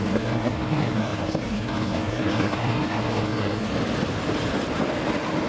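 Double-stack container train's well cars rolling past close by: a steady, loud rolling noise of steel wheels on rail.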